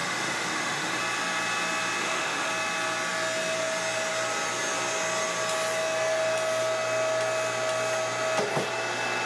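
StepX-3000 CO2 compressor running steadily, a continuous mechanical hum with several steady whining tones, while it pressurizes the CO2 toward its 2200 psi set point. One of the whining tones drops out about eight and a half seconds in, with a brief click.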